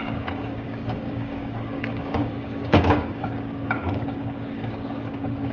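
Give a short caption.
A metal spoon and cooking pot clinking a few times as spinach is stirred and checked.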